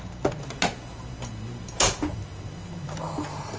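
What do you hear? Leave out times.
Scattered light clicks and knocks of a motherboard and its cables being handled and seated in a metal computer case.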